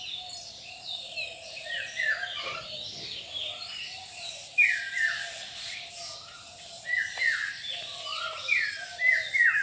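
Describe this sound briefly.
Birds chirping and calling, with many short hooked notes repeated over and over and a lower run of notes beneath them.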